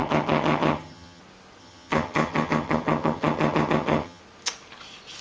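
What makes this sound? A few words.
paint bottle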